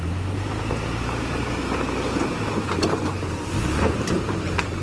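Jeep Cherokee XJ's engine working steadily under load as it crawls up a rocky ledge, its revs rising near the end. A few sharp knocks come in the second half.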